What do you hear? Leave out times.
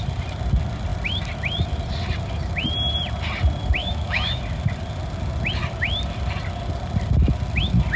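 A shepherd's whistled commands to a working sheepdog.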